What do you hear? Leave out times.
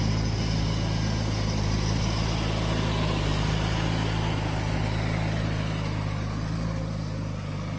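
1992 John Deere 318 garden tractor's air-cooled Onan two-cylinder engine running steadily while its front-mounted snowblower throws heavy wet snow.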